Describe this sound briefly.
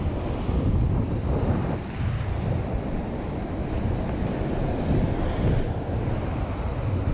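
Small sea waves breaking and washing up on a sandy shore, with wind buffeting the microphone throughout.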